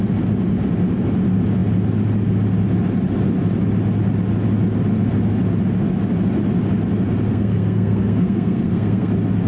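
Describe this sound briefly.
Cabin noise of a Boeing 767-300 taxiing, its jet engines at low taxi power: a steady low hum and rumble that holds an even level throughout.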